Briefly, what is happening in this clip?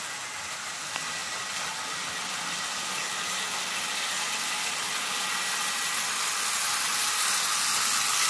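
Märklin model train, a blue tank locomotive pulling red coaches, running on metal track: a steady hissing whir of wheels and motor that grows louder as the train comes near.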